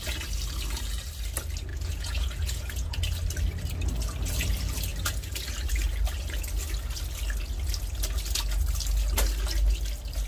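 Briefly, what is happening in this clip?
Water running from a hose over hands washing goat intestines and tripe, with continual splashing and dripping.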